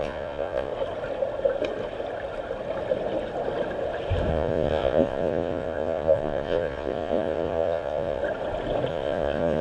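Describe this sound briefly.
Pool water churned by swimmers, heard through a submerged camera: a steady muffled churning hiss, with a few brief low thuds.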